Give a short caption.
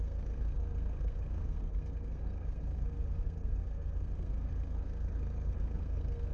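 Car engine and road noise heard from inside the cabin as the car drives slowly: a steady low rumble.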